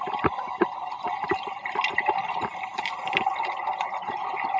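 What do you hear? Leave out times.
Scuba diver breathing through a regulator underwater.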